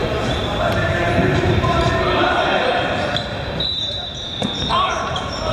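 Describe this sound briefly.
Volleyball rally in a large, echoing gym.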